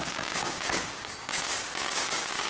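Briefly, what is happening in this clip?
MC721 Bazooka Roman candle firing repeatedly: sharp pops as shots launch on gold glittering tails and burst into chrysanthemums, over dense, steady crackling.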